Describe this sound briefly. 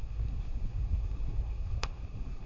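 Steady low background rumble from the recording setup.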